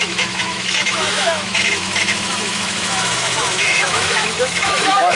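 Off-road 4x4's engine idling steadily with an even low hum, under the voices of people talking and calling nearby, which grow louder near the end.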